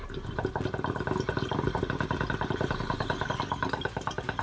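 Glass water bong bubbling rapidly and evenly as smoke is drawn through the water during a hit.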